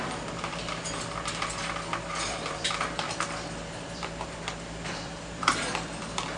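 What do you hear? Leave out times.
Budgerigars bathing in a shallow plastic tub of water: an irregular run of small splashes, taps and clicks.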